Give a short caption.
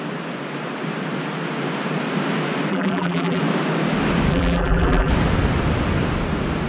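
Ocean surf washing against the sea cliffs.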